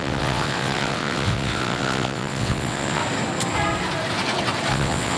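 Steady street noise: traffic rumble with indistinct voices in the background. A thin high whine comes in about halfway through.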